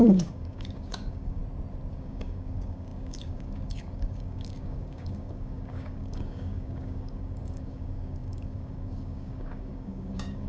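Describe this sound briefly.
Close-miked chewing and small wet mouth clicks of someone eating soft cheese sponge cake topped with salted egg and pork floss.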